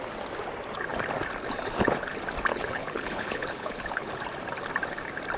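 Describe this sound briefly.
Shallow water trickling steadily between rocks at a lake's edge.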